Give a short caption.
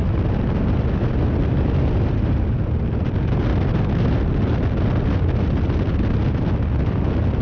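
A high-wing light aircraft's piston engine drones steadily in flight, heard from a camera mounted outside on the airframe, with heavy wind rush buffeting the microphone.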